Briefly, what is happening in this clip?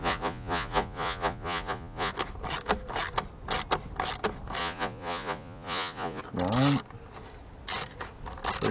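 Hand socket ratchet clicking as a bolt in the engine bay is worked loose.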